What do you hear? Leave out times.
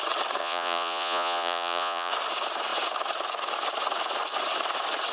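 Search-and-rescue helicopter hovering close overhead: a loud, steady rush of rotor and engine noise that does not let up.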